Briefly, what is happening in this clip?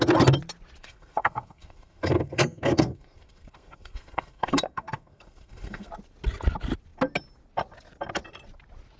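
Metal hand tools clinking and knocking against the Unimog's steel spare-wheel carrier as the spare wheel is being taken off: a string of separate sharp clicks and taps.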